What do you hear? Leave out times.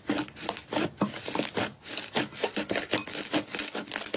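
Slime being pressed and kneaded by hand, making rapid, irregular crackling and popping clicks.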